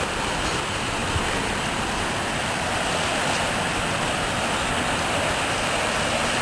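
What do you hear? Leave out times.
A steady outdoor rush of wind and gentle surf.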